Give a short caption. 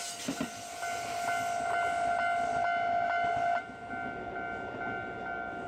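Japanese level-crossing warning bell ringing continuously while trains pass.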